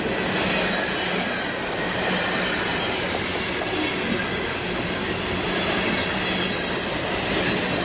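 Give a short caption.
Freight cars rolling steadily past at close range, with a continuous rumble and clatter of steel wheels on the rails.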